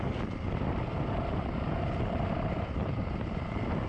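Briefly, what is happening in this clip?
Yamaha dirt bike engine running under way on a dirt trail, its note rising and falling with the throttle. It holds a steady tone for stretches, with a few brief dips where the throttle comes off.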